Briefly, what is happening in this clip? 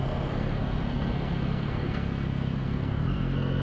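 Yamaha XSR900 motorcycle's three-cylinder engine accelerating on the road, with heavy wind rush on the microphone.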